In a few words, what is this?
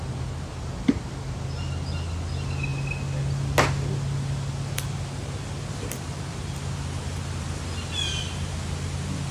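bird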